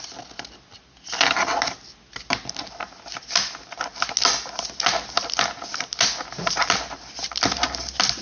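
Battle Spirits trading cards being handled and flipped one at a time. After a quiet opening stretch comes a brief rustle, then a run of irregular, sharp snaps and slides as each card is pulled off the stack.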